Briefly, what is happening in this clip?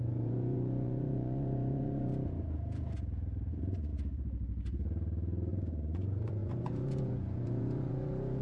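Side-by-side UTV engine running under way on a rough dirt trail, its pitch rising and falling several times as it speeds up and eases off. Scattered ticks and clatter from the machine rattling over the ground.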